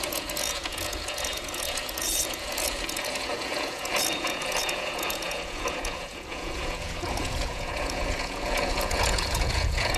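Fishing reel being cranked, its gears and anti-reverse pawl making a fast, even clicking as line is wound in.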